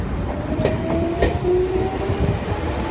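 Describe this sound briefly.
Nagano Electric Railway 8500 series electric train pulling away from the platform and accelerating. Its motor whine rises steadily in pitch, over a rumble of wheels on rail.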